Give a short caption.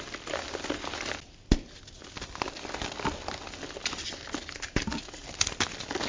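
Green-dyed reformed gym chalk blocks crushed and crumbled in the hands: dense crunching and crumbling with brief pauses, and several sharp snaps as pieces break apart.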